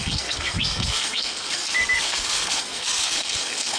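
Birds calling in the surrounding forest: several quick sweeping chirps in the first second and a half, a short steady whistled note about two seconds in, and more calling around three seconds in. A low rumble on the microphone during the first second.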